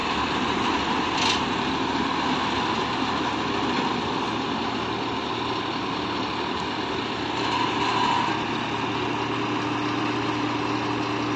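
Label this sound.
combine harvester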